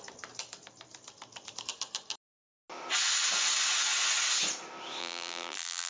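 A run of ratchet-like clicks that speed up, then, after a short break, a loud hiss of compressed air from an air hose feeding a homemade air engine, easing for about a second before it comes back full.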